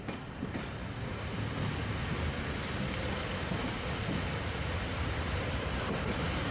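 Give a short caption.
Class 153 single-car diesel railcar drawing into a platform: its underfloor Cummins diesel engine running and its wheels clicking over rail joints.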